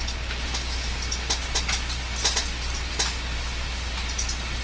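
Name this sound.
computer mouse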